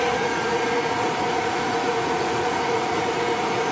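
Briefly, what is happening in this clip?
Steady drone of the AC-130J gunship's four Rolls-Royce AE 2100 turboprop engines, heard from inside the fuselage.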